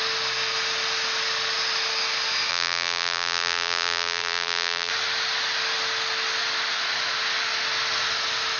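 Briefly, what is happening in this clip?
Long-reach drywall pole sander running steadily against a plasterboard ceiling, with its dust-extraction hose attached: a constant motor whine over a dense hiss.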